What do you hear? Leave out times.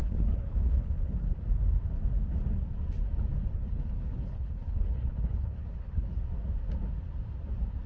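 Keihan limited express electric train heard from inside the passenger car while running, a steady low rumble of wheels and motors.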